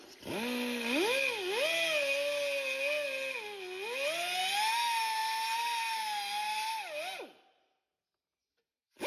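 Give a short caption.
Pneumatic die grinder with a carbide burr grinding out a crack in a cast-iron 14-bolt axle housing, a high steady whine.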